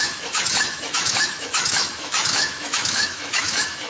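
A regular rhythmic clatter, repeating just under twice a second.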